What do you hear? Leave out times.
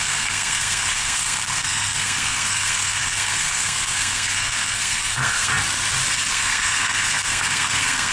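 Chopped onions and garlic with curry leaves and whole spices sizzling steadily in oil and a little water in a stainless steel pan.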